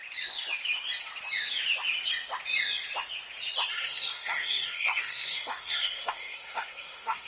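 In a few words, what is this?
animal calls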